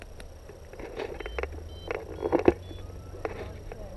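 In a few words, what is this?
wind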